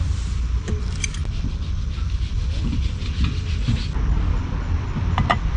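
Metal camp cookware being handled at a small alcohol burner: light clinks and scraping, then a few sharp metallic clicks near the end as a steel mug and its pot stand are set down onto the burner.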